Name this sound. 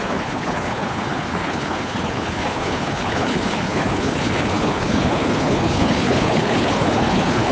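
ambient noise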